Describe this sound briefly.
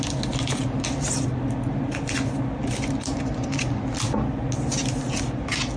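Hand sounds of annotating a paperback book.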